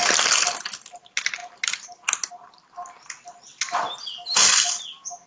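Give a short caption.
Dry leaves and twigs rustling and crackling in short irregular bursts as monkeys move about on the ground.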